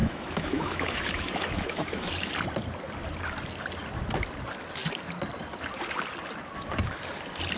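Oars rowing a small dinghy: irregular knocks of the oars in their oarlocks and splashes of the blades, with wind rumbling on the microphone.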